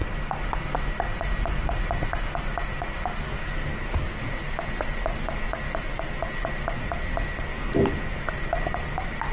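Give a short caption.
Close-miked ASMR mouth sounds.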